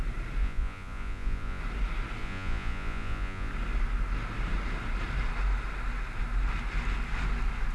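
Wind buffeting the microphone of an action camera riding along on a bicycle: a steady, unevenly pulsing low rumble with a higher rushing hiss over it.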